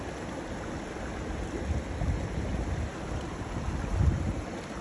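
Creek water running steadily close to the microphone, with a couple of low bumps about halfway through and near the end.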